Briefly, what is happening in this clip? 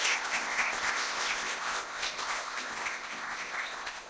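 Audience applauding steadily.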